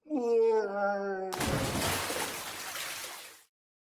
Sound effects > Other
Troll Splashing into the water
Nooooo then splash for classic Billy Goats Gruff Nursery Rhyme - Recorded on Blue Snowball Mic. Edited in Garage Band
fall, water, splash